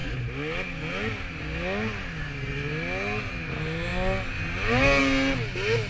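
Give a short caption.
Snowmobile engine revving up and down over and over.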